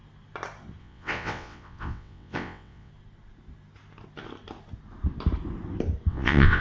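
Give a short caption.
Scattered light clicks and knocks of kitchen utensils and containers being handled.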